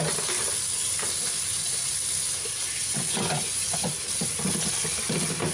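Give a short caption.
Kitchen tap running into a stainless-steel sink as raw chicken wings are rinsed by hand, with scattered knocks and splashes from handling the wings and plastic bowls.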